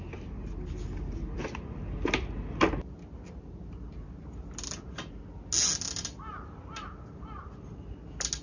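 Small plastic clicks, scrapes and rustles of hands fastening a plastic vine net to a plastic-coated garden stake and planter rim with ties. About eight and a half seconds in comes a quick run of ratchet-like clicks, as of a cable tie being pulled tight.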